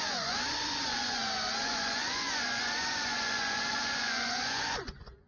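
FPV quadcopter's brushless motors and propellers buzzing loudly and steadily, the pitch wavering slightly with throttle, heard from the camera mounted on the drone. About five seconds in the motors cut and spin down with a quickly falling whine as the drone lands.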